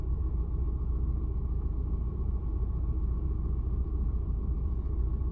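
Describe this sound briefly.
Car engine idling, heard from inside the cabin as a steady low rumble with a faint steady whine above it.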